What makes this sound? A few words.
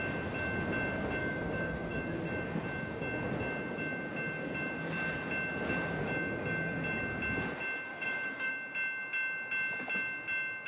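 freight train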